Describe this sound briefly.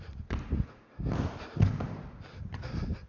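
A series of thuds as a person's feet and hands land on a hardwood gym floor during a fast burpee: jumping back into a plank, a push-up, feet jumping back in.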